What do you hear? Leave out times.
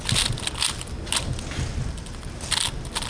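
3x3 Rubik's cube being turned quickly in the hands during a blindfolded solve: a stream of rapid plastic clicks and clacks that thickens and thins, with brief pauses.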